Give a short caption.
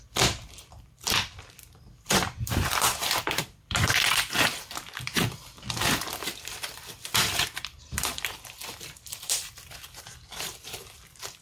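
Hands squeezing, kneading and stretching a crunchy slime studded with beads, making irregular bursts of crunching that come in clusters with short quiet pauses between them.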